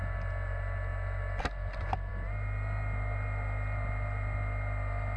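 The remote control bait boat's electric motors running steadily with a hum and whine, stepping up slightly in pitch about two and a half seconds in. Two sharp clicks come about one and a half seconds in.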